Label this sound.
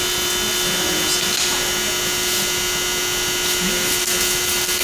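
electrical hum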